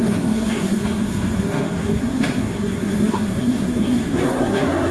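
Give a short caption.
Steady, loud rushing noise of a commercial gas wok burner and the kitchen extractor hood running, with scattered short metallic clanks of the wok and ladle.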